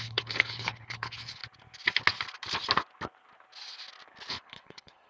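Paper pages of a hardcover picture book being handled and turned: a string of short rustles, scrapes and small clicks.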